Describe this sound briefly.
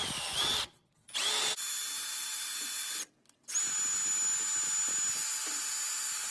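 Electric drill spinning a small wire brush wheel against the metal ball joint bore of a lower control arm, scrubbing it clean.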